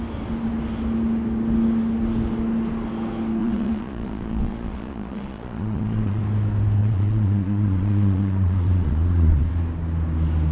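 Daiwa Tatula 300 baitcasting reel being cranked on a big-bait retrieve, its gears giving a steady hum that shifts lower about halfway through as the cranking changes. A few sharp clicks come near the end.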